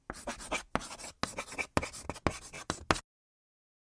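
Chalk writing on a chalkboard: a quick run of short scratchy strokes, about a dozen over roughly three seconds, that stops abruptly.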